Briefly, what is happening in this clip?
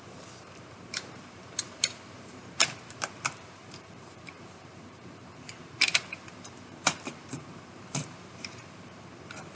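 Plastic Lego bricks clicking as they are handled and pressed onto a model boat: scattered sharp clicks at irregular intervals, a few in quick clusters, over a steady low background hum.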